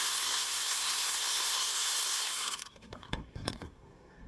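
Power ratchet running steadily as it spins off the 13 mm nut on the starter's lower bolt, stopping about three seconds in. A few sharp clicks and knocks follow as the tool and nut are handled.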